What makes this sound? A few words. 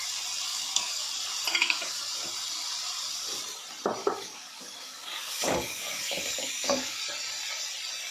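frying vegetables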